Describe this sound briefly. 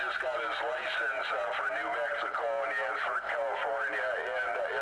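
Ranger RCI-69FFC4 10-meter transceiver's speaker receiving single-sideband voice signals while the frequency is tuned.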